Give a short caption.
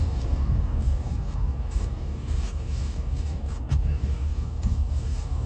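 Steady low rumble of a vehicle's engine and road noise heard from inside the cabin in slow traffic.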